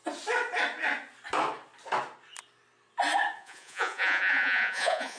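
A woman laughing in short, quick bursts, with a break of about a second near the middle before the laughter picks up again, louder.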